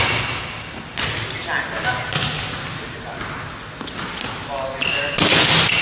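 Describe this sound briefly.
Volleyball drill in a large reverberant gym.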